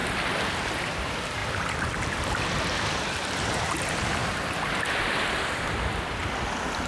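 Shallow seawater splashing and sloshing around a person's legs as they wade, heard as a steady rush of water.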